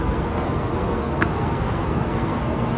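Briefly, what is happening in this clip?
Steady mechanical rumble with a constant low hum, unchanging throughout.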